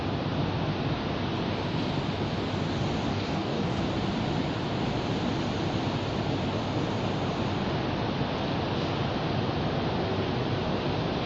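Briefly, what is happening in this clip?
Steady, even rushing noise on a metro station platform beside a train standing with its doors open, with no separate clunks, chimes or departure sounds.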